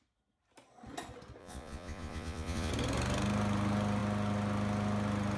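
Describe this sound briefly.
A Craftsman push mower's Kohler 7.25 hp overhead-valve single-cylinder engine is pull-started after a few sharp knocks and catches on the first pull, just after its carburetor was cleaned.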